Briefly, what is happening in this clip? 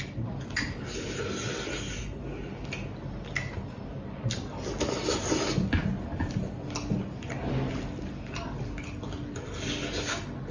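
Noodles being slurped and chewed close to the microphone, in several separate slurps.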